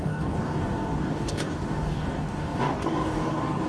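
Steady cabin noise of a Boeing 757-200 rolling on the ground after landing: a low rumble of engine and wheel noise with a faint steady whine, and a couple of short sharp squeaks or clicks about one and a half and three seconds in.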